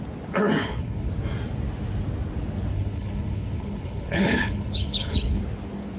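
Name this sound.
breathing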